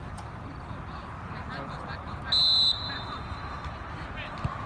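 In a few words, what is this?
whistle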